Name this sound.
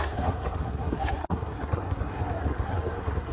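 engine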